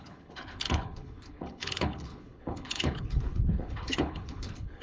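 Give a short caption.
Ratchet chain binder being worked to tighten a load chain.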